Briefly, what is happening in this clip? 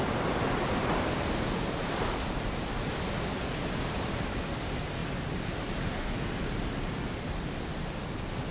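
Storm surf and rain: a steady rush of breaking waves and falling rain.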